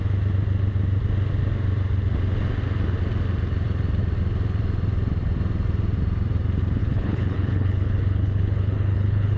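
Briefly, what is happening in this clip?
Honda Rebel 500's parallel-twin engine running steadily at low, even revs as the motorcycle rolls slowly downhill, with road noise over it.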